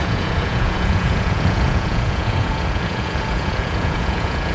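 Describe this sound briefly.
Motorcycle engine running steadily as the bike rides along a road.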